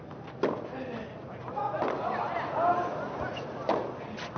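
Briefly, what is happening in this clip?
Tennis ball struck by rackets during a point on a clay court.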